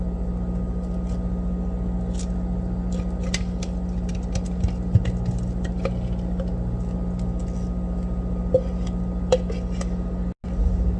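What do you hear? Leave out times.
Soft squelches and light clicks as thick blended tuna paste is tipped and scraped out of a glass blender jug into a bowl, over a steady low hum.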